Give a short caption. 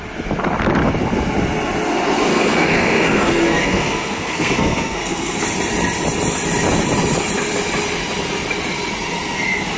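Freight train of pressurised gas tank wagons rolling past close by: a steady rumble and clatter of wheels on the rails with a thin wheel squeal.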